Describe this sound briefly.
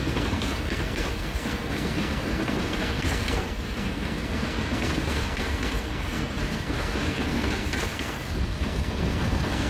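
Coal hopper cars of a coal train rolling past, a steady rumble with the wheels clicking over the rail joints.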